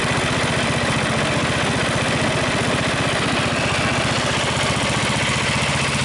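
A Countax ride-on mower's 15.5 hp engine running steadily, with an even firing beat and a constant level.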